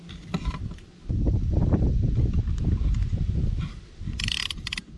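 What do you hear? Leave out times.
Wrench and socket ratchet tightening a cable nut onto a terminal stud of a boat battery switch: many sharp metallic clicks.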